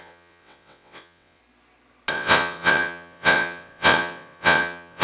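A hammer striking a punch to drive the roll pin that retains an AR-15 upper receiver's forward assist. A few light clicks come first, then, a little before halfway, about seven sharp metallic strikes follow in quick succession, each ringing briefly.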